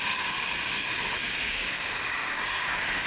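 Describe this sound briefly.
Steady rushing wind noise from the airflow of wingsuit freefall over a body-mounted action camera, an even hiss that stays at the same level throughout.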